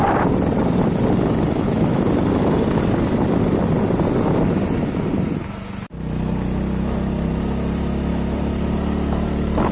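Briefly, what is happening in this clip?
Wind rushing over the microphone of a moving motorcycle, with the engine running underneath.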